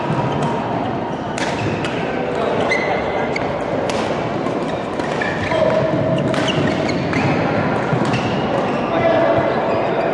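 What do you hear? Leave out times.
Badminton rackets hitting a shuttlecock during rallies, sharp cracks coming irregularly throughout, echoing in a large sports hall over a constant background of players' voices.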